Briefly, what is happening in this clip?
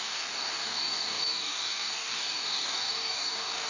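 Festool Domino joiner running while it cuts mortises in a wooden panel for floating-tenon dominoes: a steady high motor whine whose pitch sags several times as the cutter plunges into the wood.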